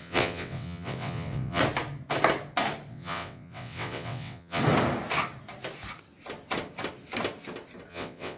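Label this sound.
spatula stirring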